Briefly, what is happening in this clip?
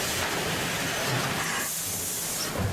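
Automatic seed-bagging machine running through its cycle.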